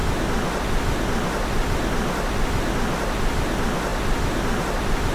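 Loud, steady hiss of television static, like an untuned analog TV, that cuts off suddenly at the end.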